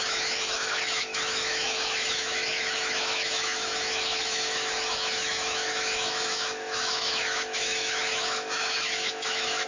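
Pressure washer spraying a jet of water onto a screen-printing mesh, rinsing off the ghost-image remover. A loud hiss of spray runs over the steady hum of the washer's pump motor, with a few brief dips, and it cuts off suddenly near the end.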